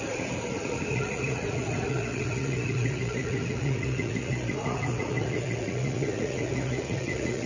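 Electrodynamic vibration shaker driving a horizontal slip table, a steady low hum with an even noise over it.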